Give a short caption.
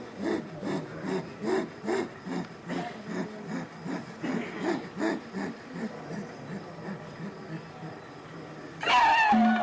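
Kathakali percussion accompaniment.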